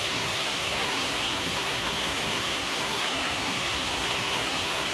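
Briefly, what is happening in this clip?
Heavy rain falling steadily, a constant even hiss.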